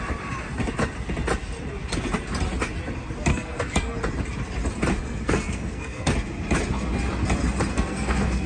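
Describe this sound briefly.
Passenger coaches of a steam excursion train rolling past, steel wheels clicking over the rail joints above a steady rumble.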